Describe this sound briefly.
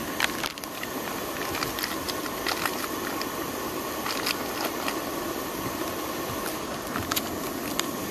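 Foil sachet crinkling and tearing as it is opened, and its contents shaken into a steel mug, over a steady hiss.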